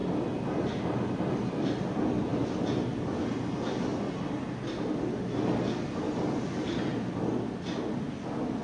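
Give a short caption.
Marker pen strokes on a whiteboard, short faint scratches now and then, over a steady low rumble of background noise.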